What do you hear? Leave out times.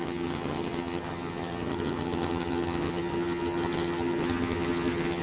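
Large hammer mill wood crusher running steadily under load, crushing fresh, high-moisture wood into sawdust: a continuous machine hum with a few steady tones.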